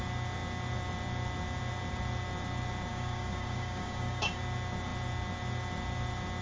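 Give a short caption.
Steady electrical mains hum in the recording.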